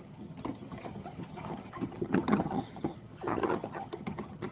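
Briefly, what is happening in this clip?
Cardboard flashcard box being handled and pried open by hand, its lid stuck: irregular scraping, rustling and small taps of fingers on cardboard.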